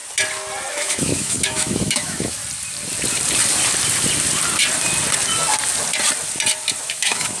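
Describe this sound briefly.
Onions and tomatoes sizzling in hot oil in a large aluminium cooking pot, with a long metal ladle scraping and knocking against the pot at irregular moments as it is stirred.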